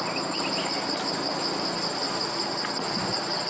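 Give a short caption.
Steady high-pitched insect chorus, a fast even pulsing trill.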